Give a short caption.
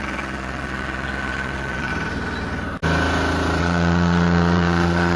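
Diesel tractor engine running steadily, in three short clips joined by abrupt cuts.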